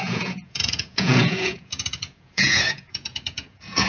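Drill bit cutting into the metal of a safe, a grinding, scraping sound in short repeated bursts with brief gaps between them.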